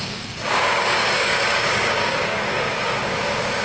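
A woman's long, audible breath out, a steady hiss starting just under a second in and slowly fading over about three seconds, taken with the effort of a side-lying leg lift.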